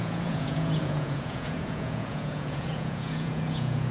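A motor vehicle engine running steadily with a low hum, with short high-pitched sounds recurring every second or so.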